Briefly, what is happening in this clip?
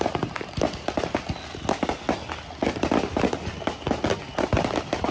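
Consumer fireworks going off without let-up: rapid strings of firecracker pops and crackles mixed with louder bangs.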